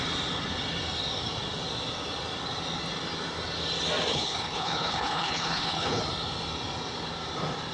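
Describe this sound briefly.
A GWR 57xx pannier tank steam locomotive approaching out of sight round a curve: a steady rushing noise of the working engine.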